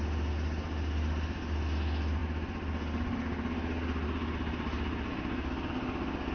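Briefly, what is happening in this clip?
A steady, low engine-like drone with a constant hiss over it, and cloth rustling as a motorcycle's fabric cover is handled.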